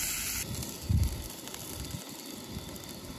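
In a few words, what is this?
frying pan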